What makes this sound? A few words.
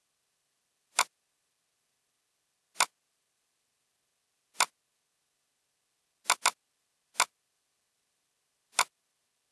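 computer mouse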